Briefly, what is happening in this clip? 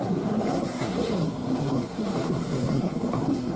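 Keihan 13000-series electric train running past close by: a continuous rumble and clatter of steel wheels on the rails.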